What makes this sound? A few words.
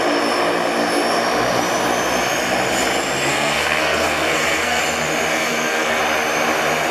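turboprop aircraft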